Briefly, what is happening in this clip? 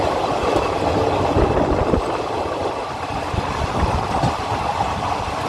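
Two Indian express trains running side by side at over 110 km/h, heard from an open coach doorway: loud wheel and rail clatter with wind rush.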